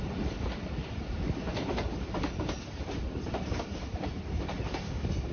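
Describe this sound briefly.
Passenger train coach running along the track, heard from its open window: a steady rumble of wheels on rails with irregular clicks as the wheels pass rail joints.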